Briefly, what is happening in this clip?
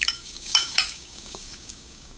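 Metal spoon scraping and scooping through frozen dessert in a glass bowl, with a run of small clicks and several sharp, ringing clinks of spoon on glass.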